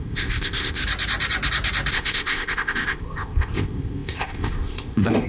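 Pen scribbling on paper in quick back-and-forth strokes for about three seconds, followed by a few soft paper-handling rustles near the end.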